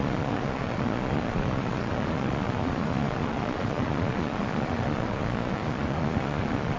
Chem. des Teppes, Aix-les-Bains, France - cascade du Sierroz
Sous le Pont Noir, pont ferroviaire qui enjambe le Sierroz au débit très moyen en cette saison.
Auvergne-Rhône-Alpes, France métropolitaine, France, July 2022